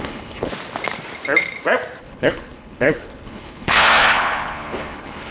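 A single shotgun shot about four seconds in, its report echoing and dying away over about a second. Before it come four short falling calls about half a second apart, and a few small cracks of twigs.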